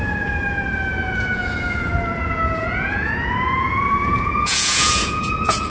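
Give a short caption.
Steady low rumble of the bus running.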